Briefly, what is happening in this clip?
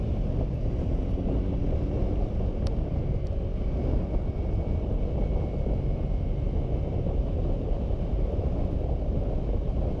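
Yamaha R3 parallel-twin engine running under way with heavy wind noise on the microphone. The engine pitch rises and falls as the throttle is worked through the curves.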